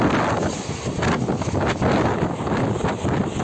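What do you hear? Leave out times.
Wind buffeting the microphone at the window of a moving passenger train, over the train's steady running noise.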